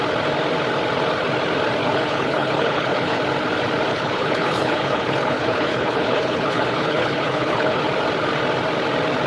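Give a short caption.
Steady whirring hum of an electric fan motor running without change.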